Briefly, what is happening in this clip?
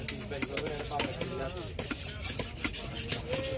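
Knife scraping and cutting through a large pangas catfish, irregular rasping strokes mixed with frequent sharp knocks of the blade.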